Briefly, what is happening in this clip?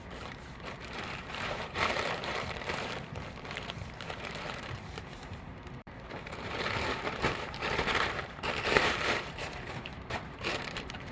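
Plastic packaging crinkling and rustling as a courier mailer pouch and a clear plastic bag are handled, with many sharp crackles.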